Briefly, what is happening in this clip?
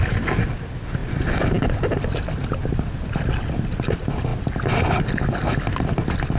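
Water splashing and sloshing as a hooked fluke is drawn to hand at the surface, with wind buffeting the microphone.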